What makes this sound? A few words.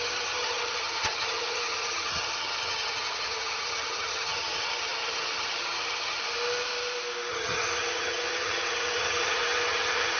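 die grinder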